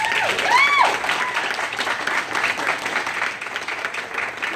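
A small group of onlookers clapping steadily, with two short rising-and-falling cheers in the first second.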